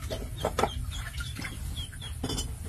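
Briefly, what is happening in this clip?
Chickens clucking, with scattered sharp knocks and clatters as a wooden plank and a plastic basin are handled on bricks in shallow water.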